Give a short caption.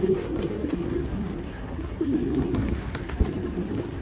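Many domestic pigeons cooing at once, a low, continuous chorus of overlapping coos.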